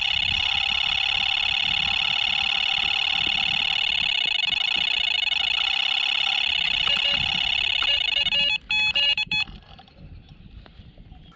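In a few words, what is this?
bite alarm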